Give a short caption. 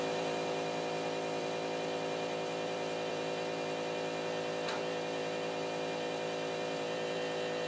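Steady electrical hum of a CNC pen-drawing machine's motors while it draws, with a few faint ticks.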